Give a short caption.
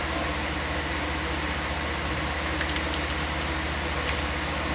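Steady background hiss with a low electrical hum and a faint thin high tone: the equipment and room noise of an ROV control room's audio feed.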